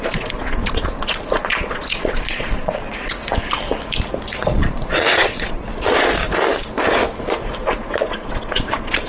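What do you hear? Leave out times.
Close-miked eating of soy-marinated shrimp: biting, crunching and chewing, with shells cracking. Sharp clicks run throughout, broken by several louder bursts.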